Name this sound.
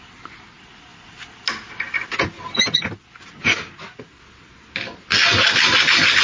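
metal filing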